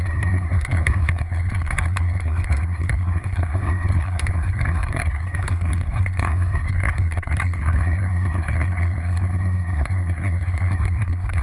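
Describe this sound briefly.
Steady rumble of wind buffeting and knobby rear tyre rolling over a gravel track, picked up by an action camera mounted on a mountain bike's seatpost.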